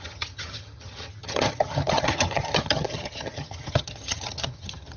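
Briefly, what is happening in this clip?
Cardboard Donruss hanger box of trading cards being torn open by hand, and the plastic-wrapped card stack crinkling as it is pulled out: irregular tearing, rustling and clicks.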